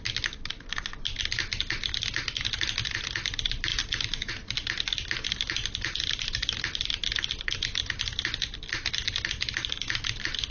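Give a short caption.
Continuous typing on a Qneko 60% mechanical keyboard: lubed, heavily broken-in Cherry MX Red linear switches in an aluminium plate on a gummy O-ring mount, with GMK ABS keycaps and Cherry clip-in stabilizers. A steady stream of key clacks with a few brief pauses.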